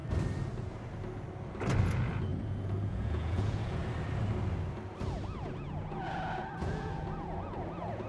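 Film chase soundtrack: a heavy engine rumbles and a loud bang comes about two seconds in. From about five seconds in, a siren yelps in fast rising-and-falling cycles, a police car siren, with a steady horn-like blast around six seconds.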